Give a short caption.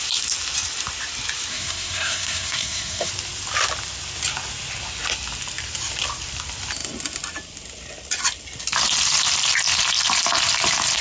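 Hot oil sizzling in a wok as food is fried.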